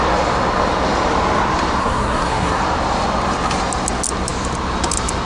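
A steady low vehicle rumble. From about four seconds in, a hand socket ratchet clicks quickly, several clicks a second, as a bolt is turned.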